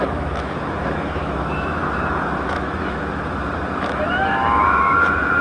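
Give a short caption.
Elk calling.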